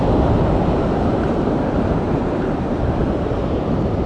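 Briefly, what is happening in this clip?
Steady wind rumbling on the microphone over the wash of ocean surf.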